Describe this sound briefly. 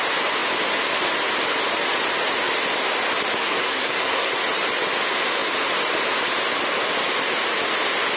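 Steady, even rush of wind and propeller noise from a Zenith STOL CH750 light aircraft in level flight, picked up by a camera outside the cabin by the engine cowling.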